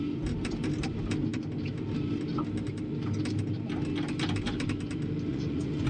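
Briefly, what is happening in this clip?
Hydraulic excavator's diesel engine running steadily, heard from inside the cab.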